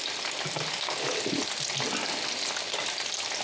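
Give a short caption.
Chicken nuggets sizzling as they shallow-fry in oil in a pan, with clicks and scrapes of a utensil turning them and lifting them out.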